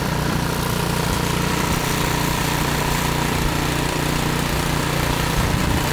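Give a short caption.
Engine running steadily at a constant speed.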